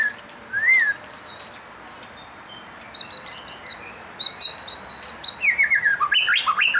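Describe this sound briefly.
White-rumped shama singing. It gives a few short whistled notes.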